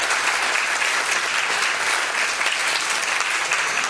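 Audience applauding, a steady, sustained round of clapping.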